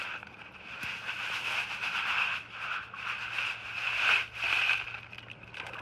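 Wet river gravel and sand being tipped out of a mesh bag onto a wire-mesh screen: stones rattling and shifting in uneven surges, with a sharp click about a second in.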